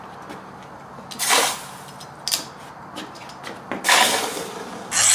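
Two brief sloshing swishes, a couple of seconds apart, as a hot leaf-spring steel blade is worked in a tub of quench water. Near the end a file begins rasping across the blade, testing whether the steel has hardened.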